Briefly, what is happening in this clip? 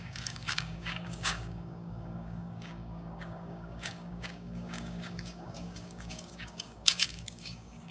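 Irregular sharp smacks and crunchy clicks from a monkey's mouth, close to the microphone, over a low steady hum.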